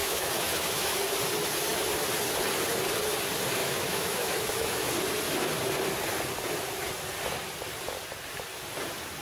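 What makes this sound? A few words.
noise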